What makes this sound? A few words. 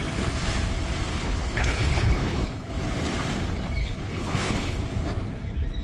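fabric cover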